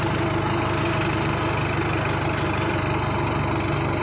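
Tractor diesel engine running steadily under heavy load, with an even firing rhythm, as it climbs a ghat road in third gear. The tractor is heavily laden and barely pulling in that gear.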